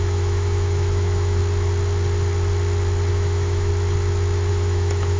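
Steady low electrical mains hum with a fainter higher tone above it and an even background hiss.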